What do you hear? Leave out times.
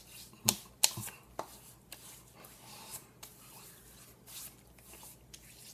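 Hands patting and rubbing aftershave onto freshly shaved skin of the face and neck: soft scattered pats and skin rubbing.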